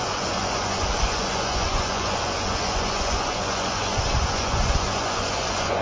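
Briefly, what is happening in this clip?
Steady background hiss.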